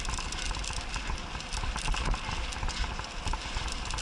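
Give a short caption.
Mountain bike ridden fast over a bumpy sandy dirt track: continuous clatter and rattling of the bike over the ruts, with a steady low rumble underneath.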